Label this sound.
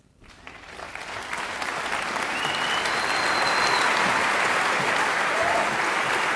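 crowd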